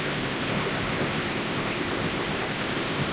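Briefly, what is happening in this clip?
Steady high-pitched insect drone, cricket-like.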